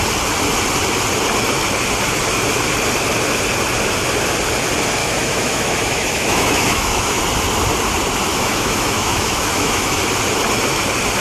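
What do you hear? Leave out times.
Shallow river rapids rushing over rocks, a steady rushing of white water.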